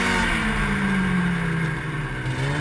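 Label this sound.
snowmobile engine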